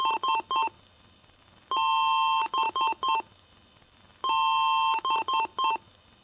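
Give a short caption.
Computer BIOS speaker beeping during the power-on self-test, in a repeating pattern.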